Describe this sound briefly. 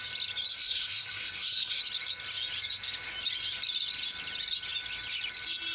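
Many caged cockatiels and other small parrots chirping and chattering together in a dense, continuous chorus.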